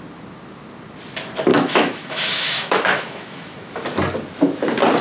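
Objects handled on a wooden table: a run of light knocks and rubbing, with a short sliding scrape, starting about one and a half seconds in and coming again in a second cluster near the end.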